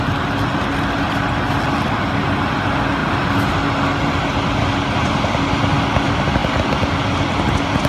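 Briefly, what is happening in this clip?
Steady mechanical background hum with a constant low tone.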